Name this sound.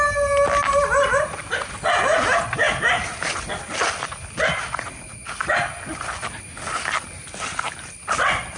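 dog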